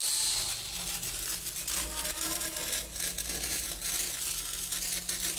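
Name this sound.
fuse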